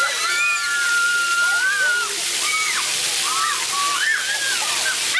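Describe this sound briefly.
Children's voices shouting and squealing over the steady hiss and splashing of water jets at a splash pad.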